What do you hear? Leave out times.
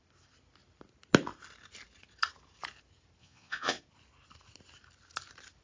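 Glossy slime being squeezed and stretched by hand, giving scattered short sticky pops and clicks.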